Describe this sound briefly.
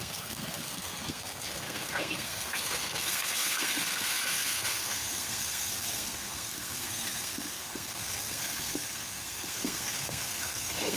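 Chopped onion and tomato sizzling as they fry in a large metal cauldron.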